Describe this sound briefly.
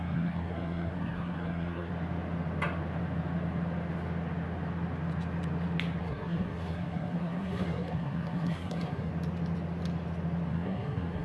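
WIM MIG WELD 350 SEF CO2 MIG welding machine humming steadily while switched on and ready.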